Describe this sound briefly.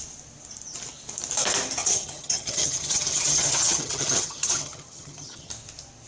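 Ghee sizzling on a hot cast-iron tawa.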